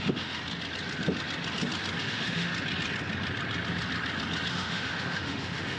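Passenger train running along the line, heard from a coach: a steady rush of wheels on rails and air, with a diesel locomotive's engine humming beneath. Two short squeaks come about half a second and a second in.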